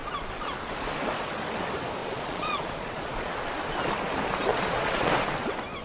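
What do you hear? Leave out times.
Ocean surf.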